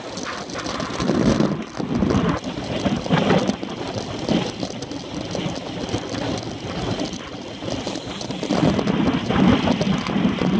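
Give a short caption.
Wind buffeting the microphone on a road bike ridden at race pace, over a steady rush of tyre and road noise. Irregular knocks and rattles come from the bike over the pavement.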